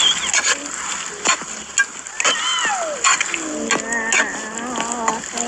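Minced meat sizzling in a pan over a wood fire, stirred with a metal ladle that knocks and scrapes against the pan several times.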